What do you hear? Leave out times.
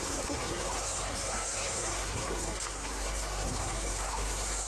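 Water sloshing and trickling at the edge of a hole in lake ice as a person moves in the icy water, under a steady low rumble and hiss, with faint voices.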